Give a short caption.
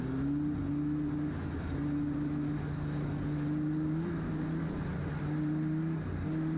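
Snowmobile engine idling.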